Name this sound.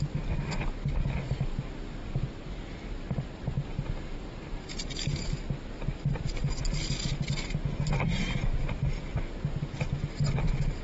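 carabiner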